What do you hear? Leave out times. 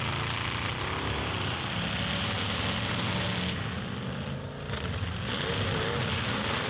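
Several demolition derby stock cars' engines revving hard at once, their pitches rising and falling over one another as the cars accelerate and ram.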